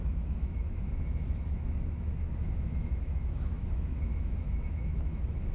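Steady low rumble of a Japanese shinkansen bullet train heard from inside the passenger cabin while cruising at about 250 km/h, with a faint steady high whine above it.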